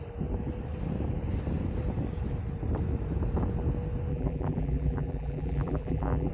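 Wind buffeting a helmet-mounted microphone while riding a Onewheel GT electric board, with the board's hub motor giving a steady whine under the rumble and a few light knocks from about two and a half seconds in.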